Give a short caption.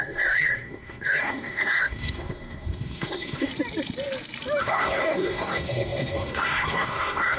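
Splash-pad ring fountain jets spraying steadily, under a mix of children's voices, calls and babbling.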